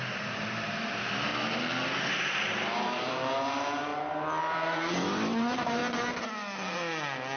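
A pickup truck's engine revving hard as it accelerates past, its pitch climbing and then dropping at each gear change. The loudest climb comes about four and a half seconds in, and there is more revving with rising and falling pitch near the end.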